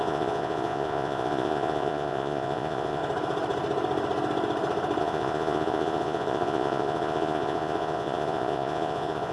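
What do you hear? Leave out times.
Ryobi BP42 backpack blower's 42cc two-stroke engine running steadily at low speed.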